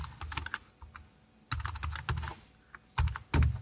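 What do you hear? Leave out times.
Computer keyboard typing: two short runs of quick keystrokes.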